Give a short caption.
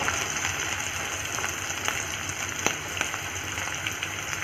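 Freshly added chopped onions frying in hot oil in a kadhai: a steady sizzle with a few faint crackles.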